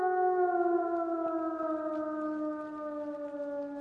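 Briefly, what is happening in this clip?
A wolf howling.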